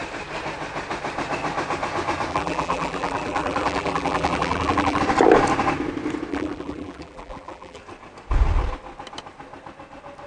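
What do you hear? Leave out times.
A vehicle engine passing close by.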